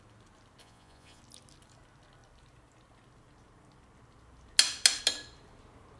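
Metal utensil against a cooking pot: three sharp clinks about four and a half seconds in, then a short ringing metallic scrape near the end, over faint kitchen background.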